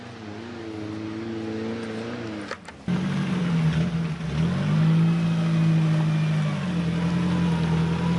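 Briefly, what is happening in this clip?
1998 Suzuki Vitara's 1.6-litre four-cylinder engine working under load as it crawls up a muddy rut, its note rising and falling with the throttle.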